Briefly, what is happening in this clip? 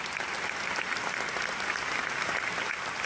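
A concert-hall audience applauding steadily through a curtain call. A close-by clapper's sharp, even claps stand out over the hall's applause.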